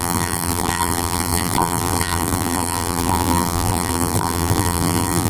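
A spatula stirring and scraping spice masala around a nonstick frying pan, with a faint sizzle and several light knocks of the spatula against the pan.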